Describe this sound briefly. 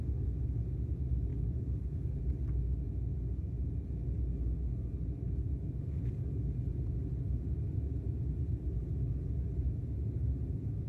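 Steady low rumble of engine and airflow noise inside the cabin of a jet airliner descending on approach to land, heard from a window seat.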